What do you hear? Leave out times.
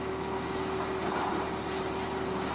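1997 FHE EarthSaver 515 trommel screen's engine running steadily with a constant hum.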